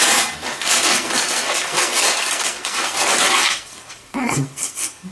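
Crinkly white gift-wrapping paper rustling and tearing as a present is pulled open by hand, stopping about three and a half seconds in.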